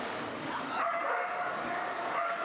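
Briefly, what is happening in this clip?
Dogs barking and yipping over and over, many short barks overlapping, with voices underneath.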